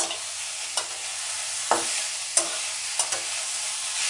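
Chopped vegetables sautéing in oil in a metal kadai, sizzling steadily, while a metal spatula stirs them, scraping and clinking against the pan about six times.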